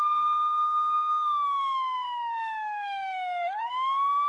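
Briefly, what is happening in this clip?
Police car siren wailing in a slow cycle.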